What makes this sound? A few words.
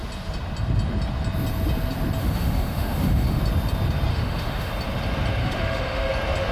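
diesel locomotive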